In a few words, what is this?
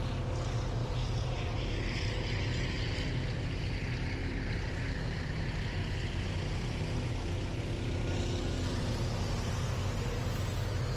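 vehicle engine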